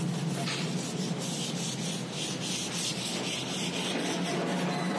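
Sanding strokes repeating several times a second over a steady low machine hum.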